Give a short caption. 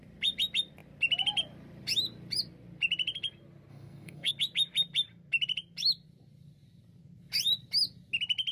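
Greater green leafbird (cucak ijo) singing hard: a lively string of short, sharp phrases of rapid chirps, trills and quick whistles, with brief pauses between bursts.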